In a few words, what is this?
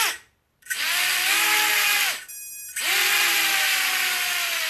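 quadcopter motor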